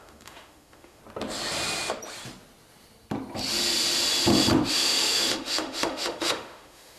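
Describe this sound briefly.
A cordless drill-driver driving hinge screws into a wooden door frame, running in three bursts with pauses between.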